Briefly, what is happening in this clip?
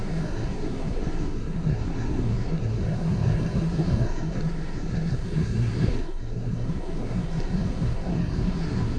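Caterpillar 973C track loader's diesel engine running steadily while the machine works, heard from inside the cab, with a faint wavering whine over the low drone.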